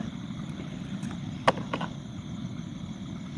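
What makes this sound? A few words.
insects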